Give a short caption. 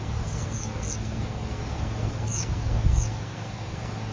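Outdoor ambience: a steady low hum under faint background noise.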